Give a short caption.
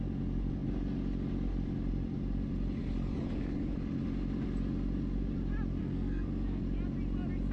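Sport motorcycle engine heard from the rider's helmet camera.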